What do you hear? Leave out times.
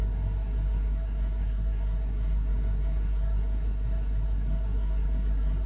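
Steady electrical mains hum: a low drone with a stack of higher overtones, unchanging, with no other sound.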